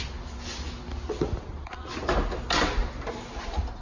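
Wooden closet door being opened: a few sharp knocks and clicks from the knob, latch and door. The loudest two come close together a little past the middle.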